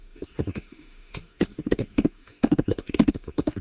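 Typing on a computer keyboard: an irregular run of keystrokes with a couple of short pauses.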